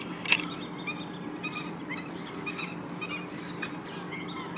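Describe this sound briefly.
A flock of black-winged stilts calling.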